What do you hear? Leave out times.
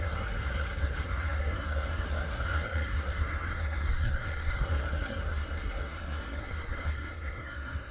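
Skis hissing through deep off-piste snow, with wind rumbling on the microphone, during a freeride descent; a thin high whine steps up and down in pitch throughout.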